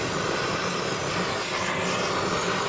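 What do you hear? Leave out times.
Oxy-acetylene torch flame hissing steadily while melting and pouring a gold alloy from a crucible.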